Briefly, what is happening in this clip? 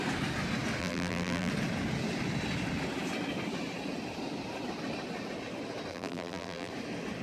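CN freight train cars, including empty centerbeam flatcars, rolling past close by with a steady noise of steel wheels on the rails.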